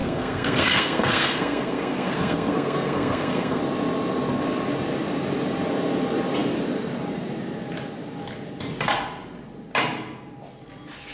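Wieland textile industrial vacuum cleaner running, sucking clumps of textile fluff through its hose and metal suction tube with a steady hum. About six and a half seconds in it runs down and fades, and two sharp knocks follow.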